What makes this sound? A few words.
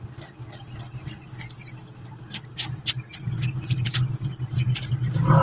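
brush cutter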